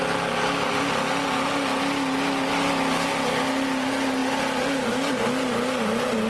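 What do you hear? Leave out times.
Chevrolet Silverado diesel pickup engine at full throttle, pulling a weight-transfer sled.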